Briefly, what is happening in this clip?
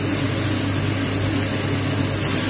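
Drumstick leaves sizzling in hot oil in an aluminium pressure cooker while a spoon stirs and scrapes them, with scattered taps of the spoon on the metal pot.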